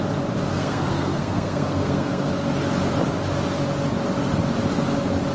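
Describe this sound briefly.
Motorboat running at a steady cruising speed: a steady engine drone over the rush of water along the hull and wind buffeting the microphone.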